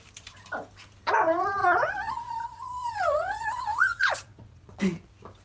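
A tiny Yorkshire terrier gives one long, wavering whining call of about three seconds. It rises, dips in the middle and climbs again at the end, with a short squeak before it and after it. This is her excited response to hearing the word "walkies".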